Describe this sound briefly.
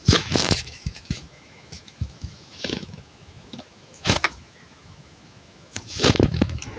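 A few scattered clicks and knocks over a quiet background.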